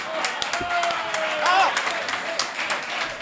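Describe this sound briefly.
Audience clapping: many quick hand claps through the whole stretch, with a few voices calling out among them.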